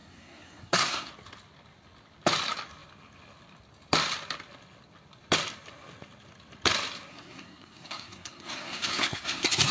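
Hard plastic toy trains clacking on plastic track: five sharp knocks about a second and a half apart, then a couple of seconds of denser clattering as the blue toy steam engine is forced off the track.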